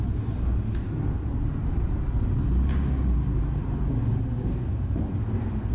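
Loud low rumble of outdoor street noise, like traffic, with a couple of faint clicks.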